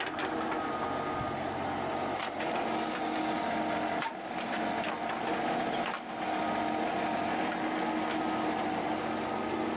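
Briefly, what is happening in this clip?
Kubota mini excavator's diesel engine running steadily under hydraulic load as the boom and bucket work.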